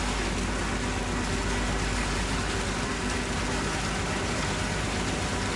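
River cruise ship Konstantin Fedin's diesel engines running steadily with a low drone, mixed with a steady rush of churned water as the ship manoeuvres close by.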